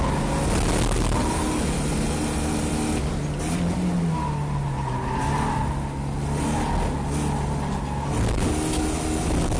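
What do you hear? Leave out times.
1987 Porsche 924S's 2.5-litre four-cylinder engine running hard under racing load.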